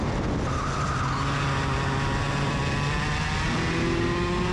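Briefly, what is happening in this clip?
IAME KA100 100cc single-cylinder two-stroke kart engine running under load.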